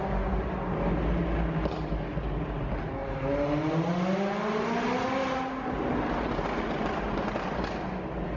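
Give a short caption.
McLaren supercar's twin-turbo V8 heard from the driver's seat while driving through a tunnel.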